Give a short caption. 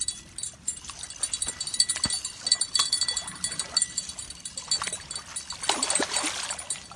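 Fishing reel's drag giving out line in rapid, irregular clicks as a hooked striped bass runs with it.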